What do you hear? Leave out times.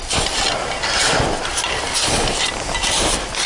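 Two technical ice axes planted in turn into firm spring snow.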